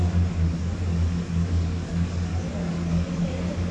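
Conveyor-belt lift of a tubing run carrying riders uphill inside a corrugated-metal tunnel: a steady low mechanical hum with a hiss over it.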